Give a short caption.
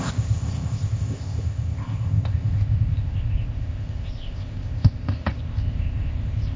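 Small birds chirping in short, quick downward notes over steady outdoor background noise.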